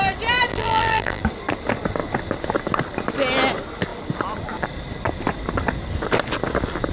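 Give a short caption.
Open-air cricket ground ambience: high voices shouting short calls across the field in several bursts.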